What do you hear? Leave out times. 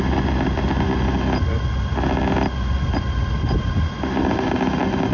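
Honda GL1800 Gold Wing's flat-six engine idling steadily in neutral.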